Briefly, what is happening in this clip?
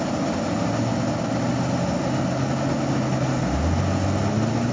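Heavy wrecker's diesel engine running steadily as it powers the boom winch lifting a load, under a constant wash of noise.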